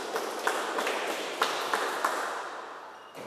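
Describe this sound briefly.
Table tennis rally.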